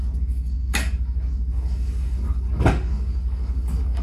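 Two light knocks, about a second in and again near three seconds, as model railway buildings are handled on a wooden table, over a steady low hum.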